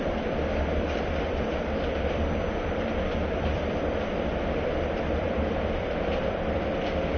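Prague Metro 81-71M train running, heard from on board: a steady rumble with a steady whine and a few faint ticks.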